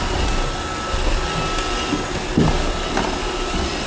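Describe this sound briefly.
Roomba robot vacuum running on a hardwood floor.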